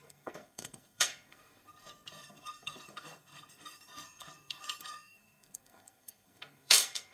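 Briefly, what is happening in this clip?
Steel motor-mount bracket clinking, scraping and knocking against the cast housing of an electric motor as it is fitted by hand, with several sharp metal knocks.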